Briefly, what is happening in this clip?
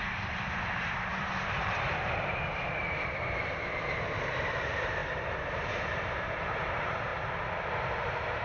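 Jet airliner's engines growing steadily louder as the aircraft comes closer.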